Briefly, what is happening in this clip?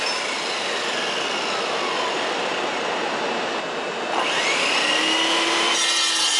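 Circular saw with a Metal Devil steel-cutting blade. Its motor spins up with a rising whine.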